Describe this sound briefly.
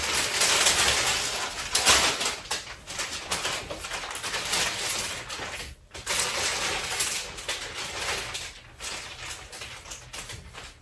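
Handling noise as yarn skeins are moved and stacked on shelves: irregular rustling and crackling with sharp knocks and bumps.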